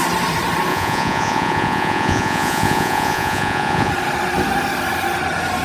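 JR East E259 series Narita Express electric train rolling into a station platform as it arrives. Steady wheel and running noise, with a high whine that falls slowly in pitch as the train slows.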